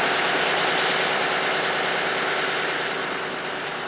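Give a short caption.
Heavy truck with a drawbar trailer driving away after passing close by, its engine drone and road noise fading steadily as it recedes.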